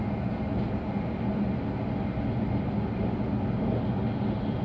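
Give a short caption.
Steady running noise heard inside a car of an E5-series Shinkansen travelling at speed: an even low rumble with a faint steady high whine above it.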